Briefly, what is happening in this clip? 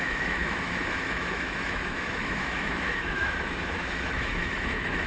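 Motorboat under way at steady speed: an even mix of engine noise and rushing water, with wind.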